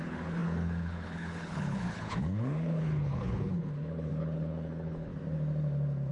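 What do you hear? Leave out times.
BMW E36 engines revving and accelerating away, several cars one after another, each rising in pitch as it pulls and falling off between gears.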